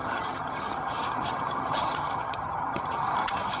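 Stew being ladled from a cast iron Dutch oven into a bowl: a few sharp clicks of the ladle against the pot and bowl in the second half, over a steady low hiss.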